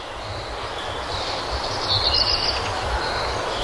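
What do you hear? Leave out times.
Outdoor nature ambience fading in.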